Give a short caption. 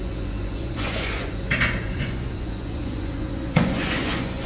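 Several short bursts of handling noise, things being moved about.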